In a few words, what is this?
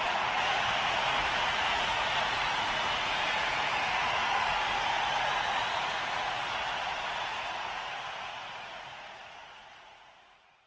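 crowd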